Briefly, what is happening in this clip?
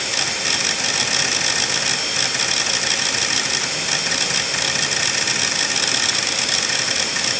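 Seagate Medalist 8630 (ST38630A) hard drive with its cover off, its head actuator arm seeking back and forth in a continuous fast rattle of clicks over the steady whine of the spinning platters. The drive is thrashing because several large files are being copied to many parts of it at once.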